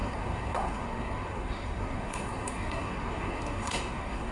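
Cardboard box being handled and pried open by fingers: a few short scratchy clicks, about four, the loudest near the end, over a steady low room hum.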